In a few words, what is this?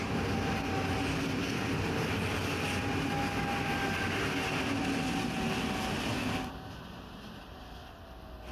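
train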